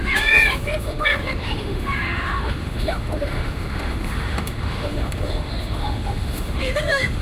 醉月湖, National Taiwan University - At the lake
At the university, Bird sounds, Goose calls